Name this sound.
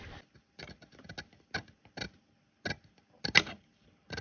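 bench vise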